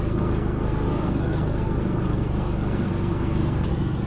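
ATV engine running steadily at a low, even pitch while the sled-dog team pulls it. It grows suddenly louder near the end.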